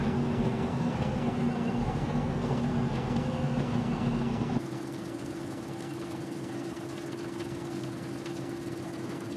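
Combine harvesters running while harvesting: engine and threshing machinery with a steady hum. About halfway through, the sound changes abruptly to a second combine, a little quieter and with one steady tone.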